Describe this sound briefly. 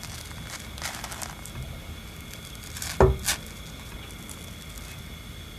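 A spatula working under a pancake in a nonstick frying pan.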